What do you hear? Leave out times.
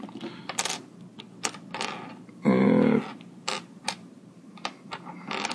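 Small 3D-printed plastic puzzle pieces clicking and clattering as they are picked up from a wooden tabletop and snapped into a partly built cube, in a string of light clicks and taps.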